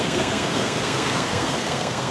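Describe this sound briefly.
Water rushing over rocks in a fast-flowing stream.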